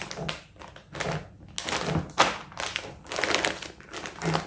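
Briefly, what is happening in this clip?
Clear plastic zip-lock bags crinkling irregularly as hands pick them up, shift them and press on them.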